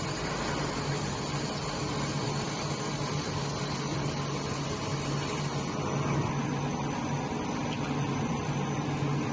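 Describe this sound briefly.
Laser engraving machine running as it engraves a rubber stamp: a steady fan-like whirring with a low steady hum underneath.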